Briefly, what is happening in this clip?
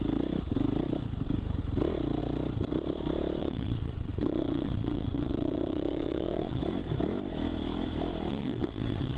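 2018 Yamaha YZ450F's single-cylinder four-stroke engine being ridden hard on a rough dirt trail, revving up and dropping off again and again as the throttle is worked. The bike rattles, with short knocks throughout.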